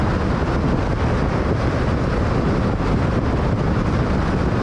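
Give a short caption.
Steady road noise of a car driving at highway speed: tyre and wind noise with a low rumble, even and unbroken.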